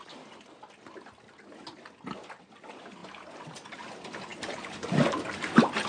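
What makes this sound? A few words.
pig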